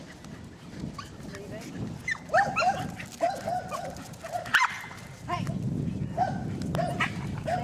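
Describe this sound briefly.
A dog barking.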